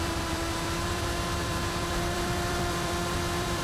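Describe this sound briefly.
Electric motor and pusher propeller of an FX-61 Phantom flying wing heard from the onboard camera.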